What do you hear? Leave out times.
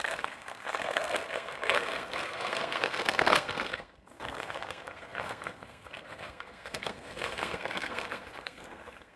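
Grease-soaked butcher paper crinkling and rustling as it is unfolded by hand from around smoked beef short ribs.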